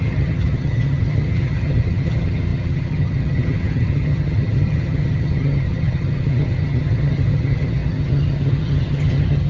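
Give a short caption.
Cabin noise of a JR West N700A Shinkansen running on the line: a loud, steady low rumble of wheels, running gear and air.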